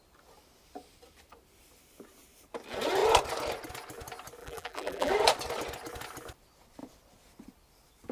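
Two pulls on the recoil starter of a Hayterette lawn mower's petrol engine, about two seconds apart. Each spins the engine over for a little over a second with a rising whir, and it does not fire: the engine has no spark.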